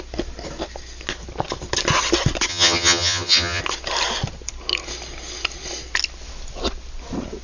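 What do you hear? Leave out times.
Close-miked mouth sounds of eating McFlurry ice cream: soft chewing and smacking, with a plastic spoon scraping and clicking in the paper cup.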